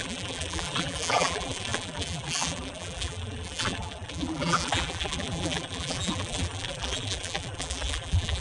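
Hand-shovelled sand and gravel: irregular scrapes and clinks of a tool digging into gritty sand among stones, the strongest strokes coming about once a second, over a steady low rumble.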